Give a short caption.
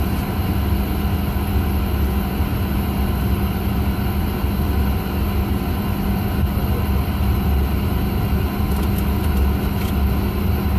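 Steady drone inside the cabin of a Boeing 737-800 parked at the gate with its engines not yet started: air-conditioning and auxiliary power hum, low and even, with a faint high whine and a few light clicks.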